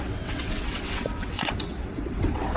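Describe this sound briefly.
Unboxing handling sounds: tissue paper rustling inside a leather saddle bag, and scattered sharp clicks of a gold-tone metal snap hook being clipped onto the strap ring.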